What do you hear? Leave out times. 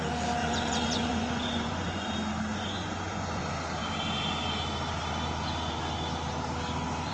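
Diesel engine of a Link-Belt LS-3400 long-reach excavator running steadily while it digs, its note shifting a little as the boom and bucket are worked.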